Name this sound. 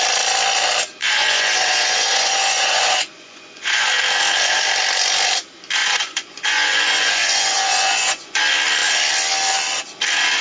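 wood lathe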